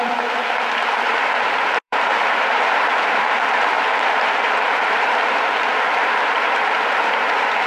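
Audience applauding steadily, with a brief total break in the sound about one and a half seconds in.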